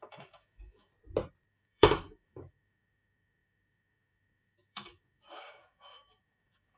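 Scattered clicks and knocks of kitchen utensils against a frying pan and counter, the loudest a sharp knock about one and a half seconds in. After a short quiet stretch come a few soft scraping sounds.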